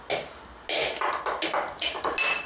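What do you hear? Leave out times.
Wooden pestle pounding in a mixing bowl, crushing dry instant noodles with seasoning: a quick, irregular run of knocks, with a few ringing clinks of tableware among them.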